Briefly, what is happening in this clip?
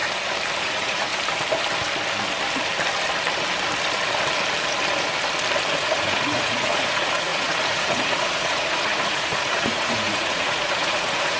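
Rabbit pieces deep-frying in hot oil in an electric countertop deep fryer, with a steady sizzling hiss of bubbling oil.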